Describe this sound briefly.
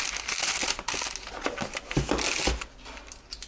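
A cardboard parcel being unboxed: a box cutter slitting the packing tape, the box flaps pulled open, and plastic packaging and bubble wrap crinkling and rustling as they are handled.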